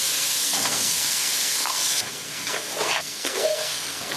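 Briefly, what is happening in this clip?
A pot of soup boiling on a stove, giving a steady hiss with a few knocks from the pot or utensils.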